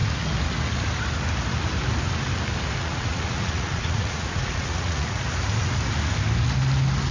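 Steady splashing hiss of a park lake's spray fountain falling back onto the water, like rain on a surface. A low hum swells near the end.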